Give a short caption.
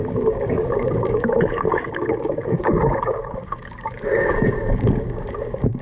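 Muffled underwater sound picked up by a camera during a spearfishing dive: water gurgling and rushing against the housing, with a wavering hum that comes and goes and scattered knocks and clicks as the speared fish and speargun are handled.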